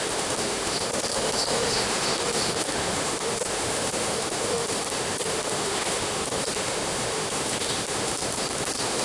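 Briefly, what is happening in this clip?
Wood campfire crackling: sharp, scattered pops over a steady soft hiss. Birds call faintly at times.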